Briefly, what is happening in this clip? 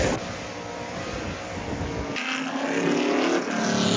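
V8 engine of a Ford Taurus NASCAR stock car (about 750 horsepower) revving and accelerating on the road, its pitch climbing and dropping again and again through the gears.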